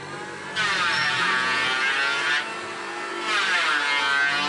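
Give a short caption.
Hollow-chisel mortising machine cutting a mortise in a timber beam. The motor hums steadily, and each plunge of the chisel and auger into the wood brings a louder whine that sags in pitch and recovers.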